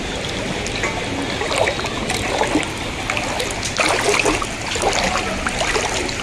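Footsteps wading through floodwater: water sloshing and splashing irregularly around the legs with each step.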